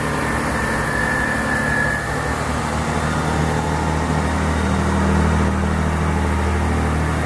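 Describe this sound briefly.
Chiltern Railways Class 165 diesel multiple unit moving off along the platform, its underfloor diesel engines running under power.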